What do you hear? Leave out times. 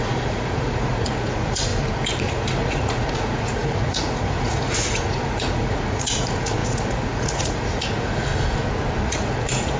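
Snow crab shells being cracked and snapped apart by hand: irregular sharp cracks and clicks.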